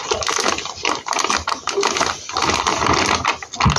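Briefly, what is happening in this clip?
Clear plastic flour bag crinkling and crackling as it is squeezed and tipped to pour flour into a metal mixing bowl.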